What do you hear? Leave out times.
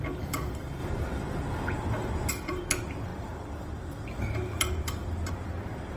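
Scattered sharp metal clicks as a hand wrench is worked on the bolts of a cast-iron pipe strainer, hand-snugging them, some coming in close pairs. A steady low hum runs underneath.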